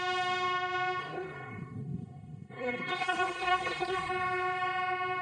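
A military bugle call on a brass instrument. A long held note fades out about two seconds in. Just under a second later comes a short higher note, which leads into another long held lower note lasting to near the end.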